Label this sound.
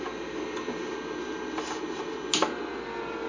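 hard drive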